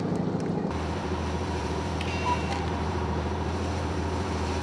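Fishing boat's engine running with a steady low drone, with wind and sea noise over it; the drone deepens about a second in.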